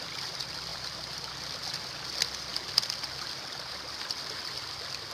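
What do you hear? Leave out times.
Muddy water running steadily over mud and stones.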